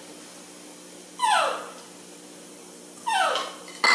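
Baby monkey crying for milk: two short whimpering cries, each sliding steeply down in pitch, about two seconds apart.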